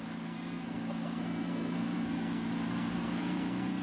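Lamborghini Aventador SVJ's V12 engine running steadily at low revs as the car creeps away, growing a little louder over the first second.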